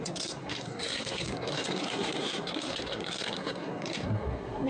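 Irregular plastic clicking and rattling of small pneumatic push-in air fittings being handled and sorted by a gloved hand, with a low thud about four seconds in.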